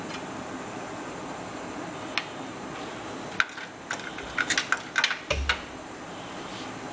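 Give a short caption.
Power-supply cables and plastic connectors being handled inside a computer case: a single sharp click.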